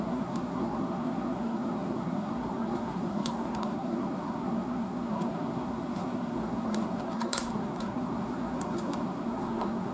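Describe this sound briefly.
Small metallic clicks from screws being handled and fitted into a tube tester's front panel, about half a dozen spread far apart.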